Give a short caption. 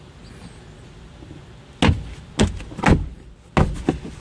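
Rear plastic trim cover of a 2013–2017 Honda Accord center console being pushed home by hand: sharp plastic clicks and knocks as its clips snap into place.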